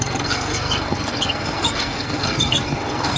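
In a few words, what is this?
tractor engine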